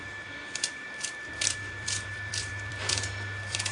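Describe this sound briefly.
Small knife cutting through an onion held in the hand, pieces dropping into a steel bowl of gram flour.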